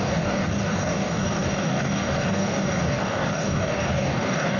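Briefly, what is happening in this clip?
Boeing 929 Jetfoil's gas turbines running with a steady jet-like whine and a thin high tone as the boat moves off across the harbour.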